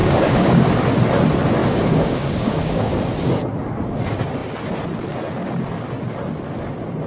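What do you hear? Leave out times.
A torrent of floodwater rushing through streets: a loud, steady roar that eases off gradually.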